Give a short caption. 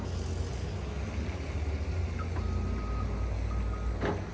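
Heavy diesel engine of a CAT 326F excavator running steadily as it works demolition rubble with its grab.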